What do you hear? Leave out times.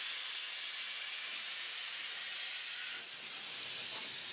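Steam locomotive venting steam.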